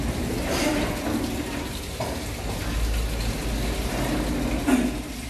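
Steady rushing noise with a low rumble, and a car door, the Toyota 86's driver's door, shutting with one short thud about five seconds in.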